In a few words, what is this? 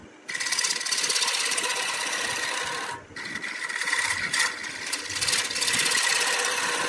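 wood lathe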